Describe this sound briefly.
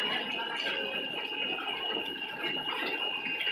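Hail and heavy rain falling on a street and parked vehicles: a dense, steady patter of many small hits, with a steady high tone running through it.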